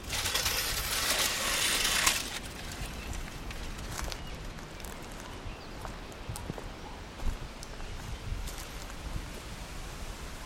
levada east from Camacha - wilted branch
a wilted branch floating down the levada dragging garbage. as it passed under a concrete footbridge every few seconds it made a scratching sound.